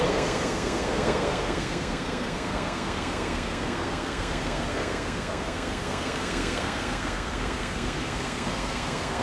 Zuoying Station - Station hall
Station hall, Traffic Noise, Rode NT4+Zoom H4n